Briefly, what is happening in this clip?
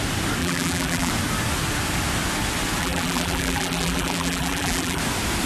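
The Rhine Falls, a large river waterfall, pouring at close range: a steady, even rushing of water that never lets up.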